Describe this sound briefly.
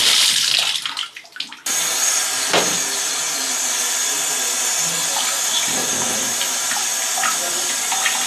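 Shower running.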